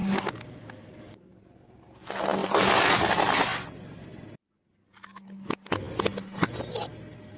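A car tyre rolling over objects and crushing them, in three short cuts. First a plastic electric fly-swatter racket crackles and snaps under the tyre. Then comes a loud, dense crunch lasting about a second and a half, and later a run of sharp cracks and snaps.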